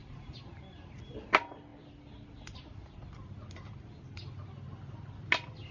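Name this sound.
knock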